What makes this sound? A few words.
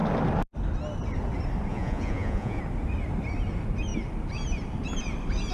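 bird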